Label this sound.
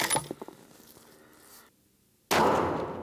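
rifle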